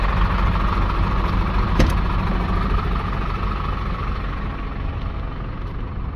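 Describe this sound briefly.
MAN TGL 12.220 truck's four-cylinder diesel idling steadily.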